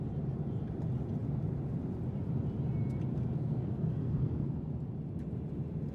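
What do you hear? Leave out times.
Steady low roar inside the cabin of a Boeing 787-8 airliner in flight.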